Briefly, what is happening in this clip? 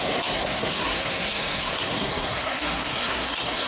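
Dragon Train amusement ride running.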